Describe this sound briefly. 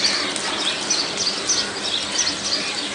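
Many small birds chirping at once: a dense, continuous chatter of short, high chirps.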